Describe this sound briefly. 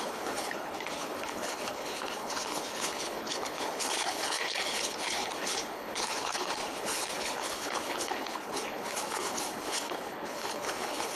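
Origami paper being folded and creased by hand: irregular crisp crackles and rustles as the sheet is handled and pressed, coming in flurries with short lulls between.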